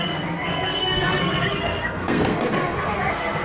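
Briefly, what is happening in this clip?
Firecrackers going off over the chatter of a street crowd.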